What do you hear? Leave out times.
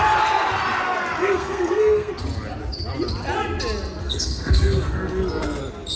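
Volleyball rally in a gymnasium: the ball struck again and again, with players and spectators shouting and cheering at intervals.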